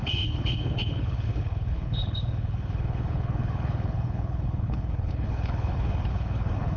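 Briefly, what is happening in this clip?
Motorcycle engine running steadily while riding, under a constant low rumble of engine and wind.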